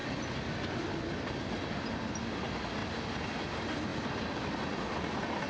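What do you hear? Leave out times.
A mixed freight train's boxcars, tank cars and covered hoppers rolling past: a steady, loud rolling noise of steel wheels on the rails.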